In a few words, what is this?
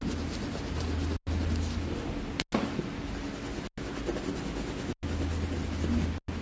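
coloured pencil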